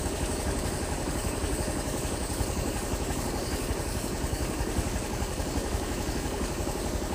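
Steady low rumble of an idling small engine, even throughout, with a thin steady high-pitched tone above it.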